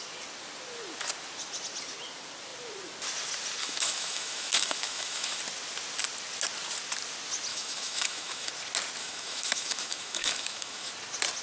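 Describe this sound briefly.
Leaves and small stems of a young citrus bush snapping and rustling as they are picked off by hand.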